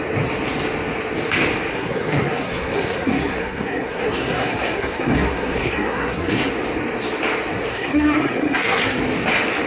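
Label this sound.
paper handling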